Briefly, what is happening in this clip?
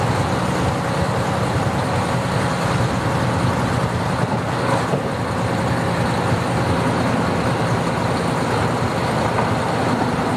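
KiHa 40 diesel railcar running, its diesel engine droning steadily under wheel and rail noise.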